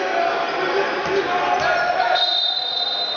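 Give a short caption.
A basketball game in a sports hall: the ball bouncing on the court, with players' and spectators' voices echoing around the hall.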